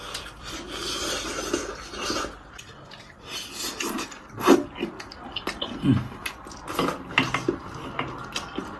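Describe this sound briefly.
Close-up eating sounds: people chewing and sucking tender braised meat.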